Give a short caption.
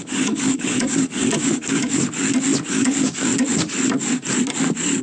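Bow drill fire-lighting: a wooden spindle, capped by an ice bearing block, is driven back and forth by the bow and grinds in the hearth board's notch.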